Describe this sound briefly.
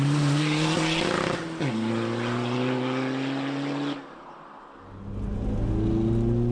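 Tuned VW Golf Mk4 1.9 TDI diesel engine accelerating hard through the gears. Its note climbs in each gear and drops back at every shift.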